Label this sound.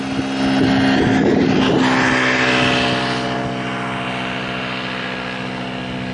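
jet airliner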